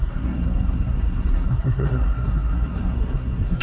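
Off-road vehicle's engine running with a steady low rumble, heard from aboard on a snowy road. Two sharp clicks come near the end.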